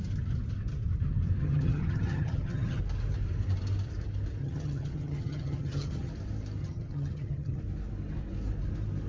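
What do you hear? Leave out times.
The Glória funicular car running down its steep rail track, heard from inside the car: a steady low rumble with occasional clicks and rattles.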